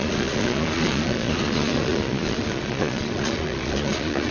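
Norfolk Southern open-top hopper cars rolling past: a steady rumble of steel wheels on rail, with a few clicks as the wheels pass over rail joints.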